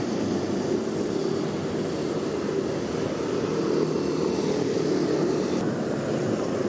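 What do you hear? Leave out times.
Steady road traffic from cars and motorbikes.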